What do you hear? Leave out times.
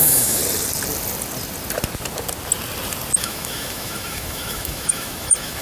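A lure cast with a small spinning reel.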